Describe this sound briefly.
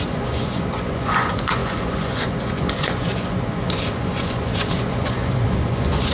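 Handling of a dot-grid notebook in a clear plastic cover: pages turned and smoothed flat, with scattered light clicks and short paper rustles.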